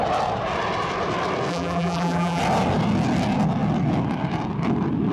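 F-15C Eagle's twin Pratt & Whitney F100 turbofans roaring as the jet pulls through a tight turn overhead. The roar is loudest around the middle, with sharp crackles running through it, and eases slightly near the end.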